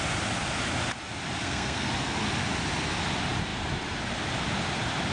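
Steady rushing outdoor noise, even from low to high pitch with no engine note or voice in it; it dips slightly about half a second in and cuts out completely for an instant near the end.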